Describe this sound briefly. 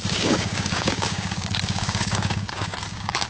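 Dry fallen leaves crackling and rustling in small irregular clicks as a hand sifts through the leaf litter, over a steady low hum.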